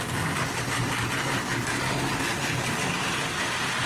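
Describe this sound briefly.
Märklin model trains running on the layout: a steady rolling rattle of wheels on track over a low motor hum.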